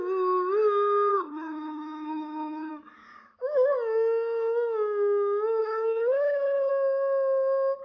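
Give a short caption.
A boy humming a tune into his cupped hands.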